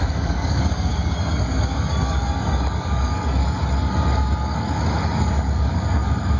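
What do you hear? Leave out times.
Freight train passing close by: the trailing EMD SD40-2 diesel locomotive and the rolling tank cars behind it make a steady low rumble.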